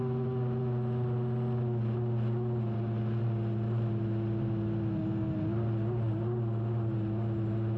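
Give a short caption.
Turbine engine of an unlimited hydroplane running at racing speed, heard from onboard, a loud steady tone with several pitches stacked together.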